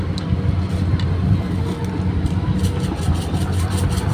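A steady low drone, with light clinks of a spoon against a metal cooking pot in the last second or so.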